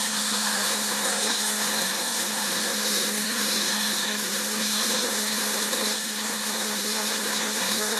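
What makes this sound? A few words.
CNC router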